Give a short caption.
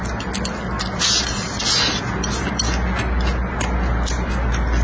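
Close-up eating sounds: a mouthful being chewed with wet lip smacks, and chopsticks clicking and scraping against a ceramic plate. There are many short sharp clicks, with a few brief hisses of drawn breath or slurping.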